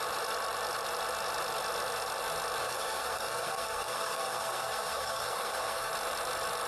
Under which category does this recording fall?
Sound effects > Objects / House appliances